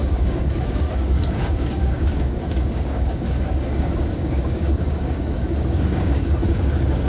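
Steady low rumble of a moving bus heard from inside the passenger cabin: engine and road noise while travelling.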